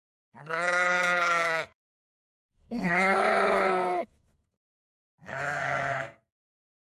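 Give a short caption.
Sheep bleating.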